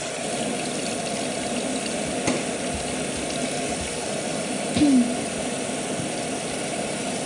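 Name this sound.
water tap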